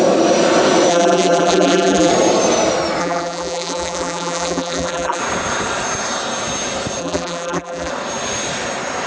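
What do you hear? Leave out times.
RC model jet's microturbine whining as it spools up.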